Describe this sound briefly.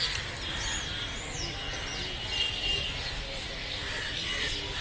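Many birds chirping and calling in the trees, short high chirps and whistled calls overlapping throughout.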